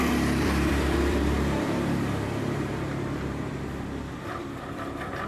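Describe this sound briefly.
Homemade pedal drive turned by hand: a bicycle crank and chain spinning an angle-grinder gear head and a long steel propeller shaft, whirring steadily.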